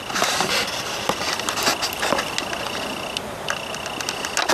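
Footsteps through dry leaf litter, with scattered irregular crackles and twig snaps.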